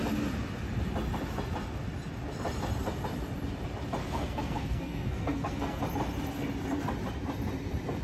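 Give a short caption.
Heritage train passing.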